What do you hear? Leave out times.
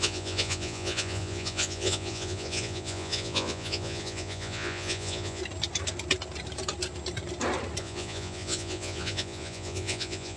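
Commercial planetary mixer running steadily, its motor humming and its beater rattling as it creams ghee, sugar and mango pulp.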